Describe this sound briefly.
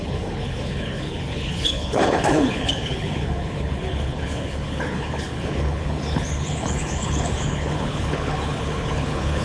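Tennis ball and racket sounds on a hard court: scattered sharp knocks of the ball bouncing and being struck.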